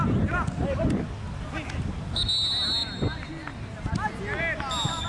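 Referee's whistle blown in two short blasts, one about halfway through and one near the end, over players calling out on the pitch. A few sharp thuds of the ball being kicked come in between.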